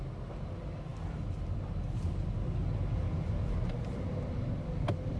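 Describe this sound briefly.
Cabin sound inside a Skoda Fabia on the move with the windows shut: a low engine and road rumble, muffled by the car's sound insulation, that grows steadily louder as the car picks up speed.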